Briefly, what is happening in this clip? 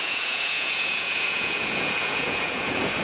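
KC-135 Stratotanker's four turbofan engines passing low overhead with a rushing noise and a high whine.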